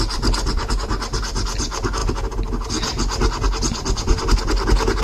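A coin scraping the silver latex coating off a paper scratchcard in rapid back-and-forth strokes, about ten a second, stopping just before the end.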